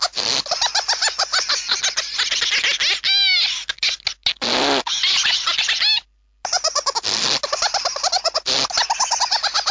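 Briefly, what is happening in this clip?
High-pitched, fast, pulsing laughter.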